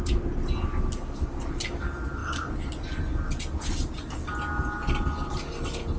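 Chimes tinkling: scattered light clicks and several short ringing tones, over a steady low rumble.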